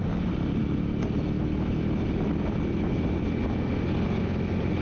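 Motorcycle engine running steadily while riding at road speed, mixed with a steady rush of wind and road noise.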